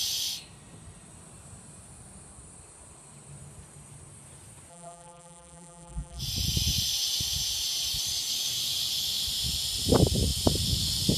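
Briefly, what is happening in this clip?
Compressed air hissing steadily as it is fed through an inline filter and PVC manifold into a fluidized sand bed.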